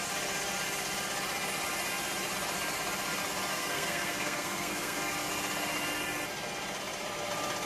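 CNC stone edge-grinding machine running under water spray as it grinds a countertop edge: a steady mechanical whine with several held tones over a wet grinding hiss. About two-thirds of the way in the hiss drops away and the sound changes character.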